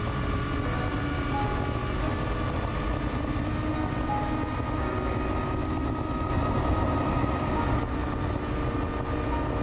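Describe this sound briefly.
FPV quadcopter in flight, heard from its onboard camera: a steady whine from the motors and propellers over a loud rush of wind noise.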